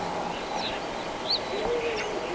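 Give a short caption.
Songbirds giving short high chirps over a steady background hiss.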